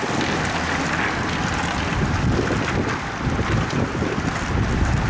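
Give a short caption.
A road-racing peloton passing close over cobblestones: tyres and bikes rattling irregularly on the cobbles, with wind buffeting the microphone.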